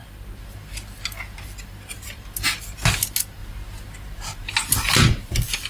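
Clicks and knocks of a computer motherboard, with a POST diagnostic card plugged in, being handled and set back down on a bench mat; the loudest knocks come near the end.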